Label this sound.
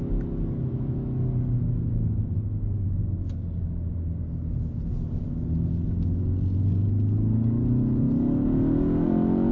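car engine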